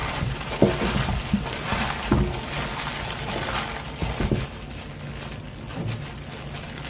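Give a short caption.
Disposable plastic gloves crinkling and wet kimchi seasoning squishing as hands stuff it into slit cucumbers in a stainless steel bowl.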